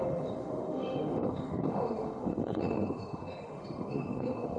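Wind chimes ringing, clear high tones at several pitches struck at irregular moments, over a rushing wind that swells about two to three seconds in.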